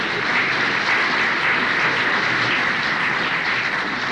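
Audience applause in a concert hall: many hands clapping in a dense, even patter that holds steady, heard on an old cassette recording.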